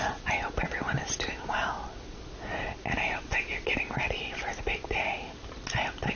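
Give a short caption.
A woman whispering softly, with scattered small clicks.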